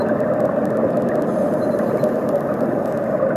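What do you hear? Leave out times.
Muffled, steady underwater rumble and hiss in a swimming pool.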